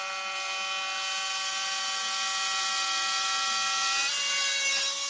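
Dremel rotary tool, mounted as a CNC router's spindle, whining steadily as the bit cuts into a white sheet. About four seconds in, its pitch dips and shifts briefly, then settles again.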